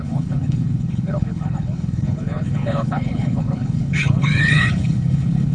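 A steady low engine drone, like a motor vehicle idling close by, under faint background chatter. About four seconds in, a voice rises in a brief high-pitched exclamation, the loudest sound here.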